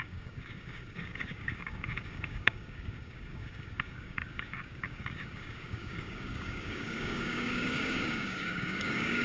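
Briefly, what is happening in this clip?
Wind over the microphone and road noise from a moving bicycle, with scattered light rattles.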